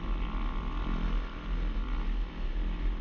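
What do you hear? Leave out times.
Honda Grom's 125 cc single-cylinder engine running at a steady cruise while the wind rushes over a helmet-mounted microphone.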